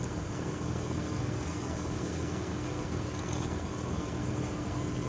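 Heavy engine of the large lifting machine carrying the house, running steadily with an even hum.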